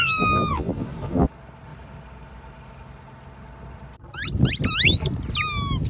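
Rubber squeaky-toy fish squealing as a car tyre rolls over and flattens them, forcing the air out. High squeaks slide up and down and cut off about a second in. A second run of squeals starts about four seconds in as the next row of fish is crushed.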